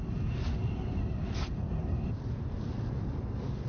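Wind buffeting a chest-mounted action-camera microphone, a loud steady rumble. A few sharp clicks and a thin steady whine sound in the first two seconds, the whine stopping about two seconds in.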